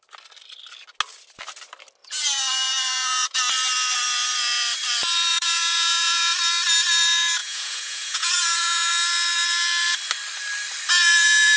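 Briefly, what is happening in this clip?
Makita cordless jigsaw cutting through a sheet of MDF, with a dust-extraction hose drawing at the blade. It makes a steady, high-pitched motor whine.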